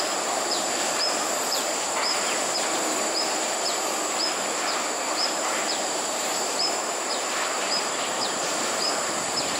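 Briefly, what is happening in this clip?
Insects.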